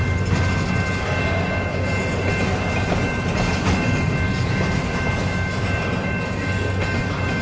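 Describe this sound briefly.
Freight train cars (boxcars and covered hoppers) rolling past: a steady low rumble of steel wheels on rail with clicking over the rail joints, and a thin steady high ringing tone over it.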